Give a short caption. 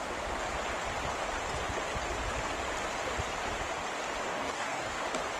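Creek water running steadily, with a few faint sharp clicks.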